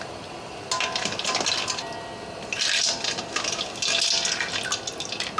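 A slotted spoon scoops potato slices out of ice water in a stainless steel bowl, and water splashes and drips back off it in a few short bursts.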